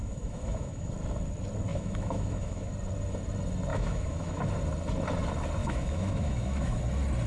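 Daihatsu Gran Max pickup's engine pulling up a steep, rough stony track, its low rumble growing louder near the end as it nears. A few sharp clicks from about the middle on, as of stones under the tyres.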